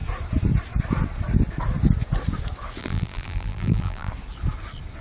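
Puppies, a weimaraner among them, play-fighting, with low growls and scuffling in irregular bursts.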